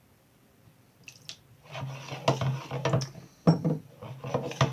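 A little water poured into a plastic bowl of PVA slime glue, then a metal spoon stirring the wet mixture, with repeated scrapes and knocks against the bowl from about two seconds in.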